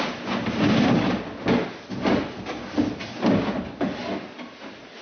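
Dakine Low Roller hardside travel bag being handled and its upper shell pulled open: a run of rustling, scraping strokes with a sharp knock a little under two seconds in.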